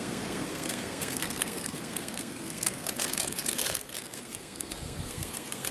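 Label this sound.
plastic packet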